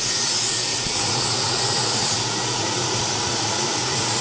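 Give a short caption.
Mytee 8070 Lite hot-water carpet extractor running, its vacuum motor drawing steadily with a thin whistle and a hiss as the upholstery tool sucks heated solution back out of a carpet mat. The tone shifts slightly a few times as the tool is moved across the mat.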